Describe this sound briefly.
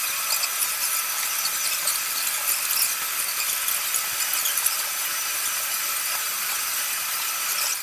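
Steady high-pitched squeal of tram wheels grinding on the rails.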